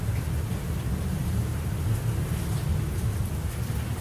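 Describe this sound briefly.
Rain falling.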